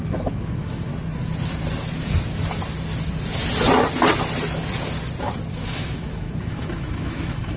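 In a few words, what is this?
plastic bag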